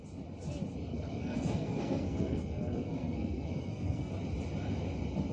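Steady rumble and rattle of a passenger train carriage running along the rails, heard from inside the coach, rising in the first second.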